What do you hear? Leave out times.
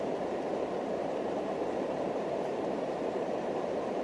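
Steady, unchanging rushing noise, heaviest in the lower middle of the range, with no rhythm or swells: the masking noise bed of a subliminal affirmation track.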